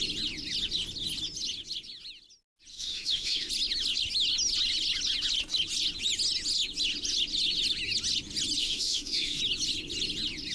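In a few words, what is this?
birds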